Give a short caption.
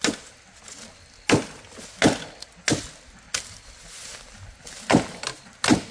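A blade chopping into wood.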